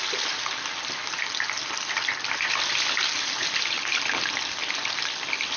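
Egg-and-cornflour-battered chicken lollipops deep-frying in very hot oil in an iron kadhai, freshly put in: a steady sizzle with scattered crackles and pops.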